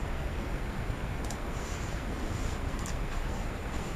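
A few faint computer mouse clicks over a low steady hum, starting about one and a half seconds in and coming irregularly until near the end.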